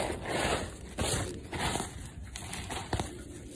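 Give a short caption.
Hand trowel scraping and digging through loose garden soil to cut a furrow, with a scatter of short clicks as the blade meets bits of debris. The sharpest click comes late on.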